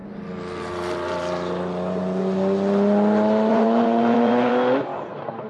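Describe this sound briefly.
Venturi 400 Trophy's 3.0-litre twin-turbo V6 racing engine at speed, its note first held steady.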